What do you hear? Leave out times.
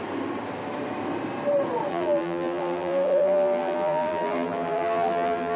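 City bus heard from inside, driving along with steady road and engine noise.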